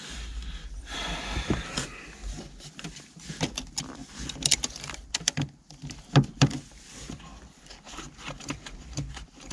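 Irregular clicks, knocks and rustling as hands handle a VW T4's floor-mounted handbrake lever, with two louder knocks about six seconds in, over a low steady hum.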